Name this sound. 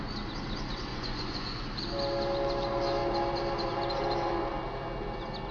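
train horn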